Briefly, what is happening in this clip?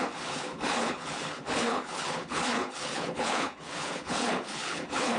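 Hand saw cutting through a wooden board: a steady run of quick back-and-forth strokes.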